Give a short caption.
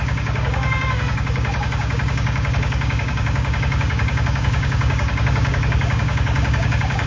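Gamefowl roosters calling.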